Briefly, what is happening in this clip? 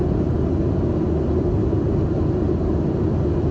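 Steady, low rumble of jet engine and airflow noise heard inside the cabin of a Boeing 737-800 in flight, from its CFM56-7B turbofans.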